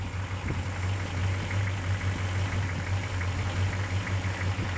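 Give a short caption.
1960 Chrysler Saratoga V8 idling steadily, warmed up.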